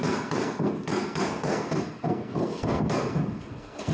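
Hammer striking repeatedly at a steady pace of about three blows a second, stopping about three and a half seconds in, followed by one more blow.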